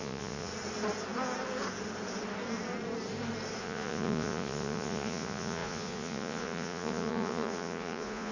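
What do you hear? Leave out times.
Insects.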